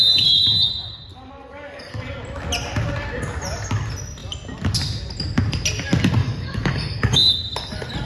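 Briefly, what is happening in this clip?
Basketball being dribbled on a hardwood gym floor, its repeated bounces echoing in the hall, under indistinct voices of players and spectators.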